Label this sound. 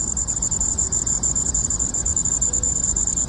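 insects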